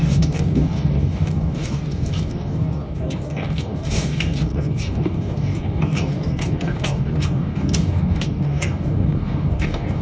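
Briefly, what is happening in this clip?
Close-up chewing and wet mouth clicks of a man eating a fried chicken leg piece, over a steady low hum.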